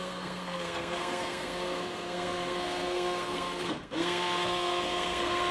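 Hand blender pureeing tomato and red pepper soup in a pot, its motor running with a steady whine. About four seconds in it winds down and stops for a moment, then starts again.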